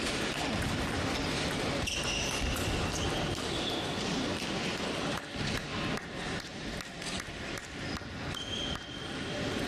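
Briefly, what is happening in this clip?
Celluloid-type table tennis ball clicking off bats and table during rallies, with knocks from neighbouring tables echoing in a large hall and a few short high squeaks of shoes on the court floor.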